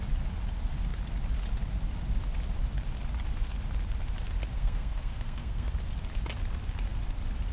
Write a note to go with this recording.
3:00 drone, still raining, a siren in the distance